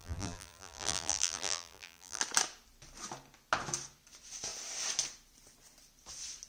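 Graphics card packaging being handled: irregular crinkling and rustling with scattered clicks and knocks, and a sharp knock just before three and a half seconds in.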